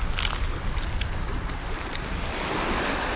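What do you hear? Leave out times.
Black Sea waves breaking and washing up on the beach.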